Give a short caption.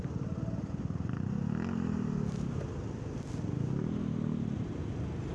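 Motorcycle engine in slow stop-and-go traffic, its pitch rising and falling again and again as it pulls forward and eases off, over the steady noise of surrounding cars and a bus.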